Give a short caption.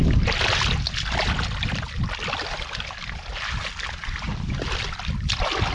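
Hands sloshing and splashing in shallow muddy water, groping through the mud for catfish: an uneven run of wet splashes and stirrings.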